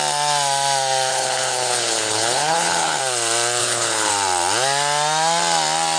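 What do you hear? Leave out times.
Two-stroke gas chainsaw cutting into a large tree trunk at full throttle. The engine's pitch sags and recovers over and over as the chain bogs down in the cut and frees up.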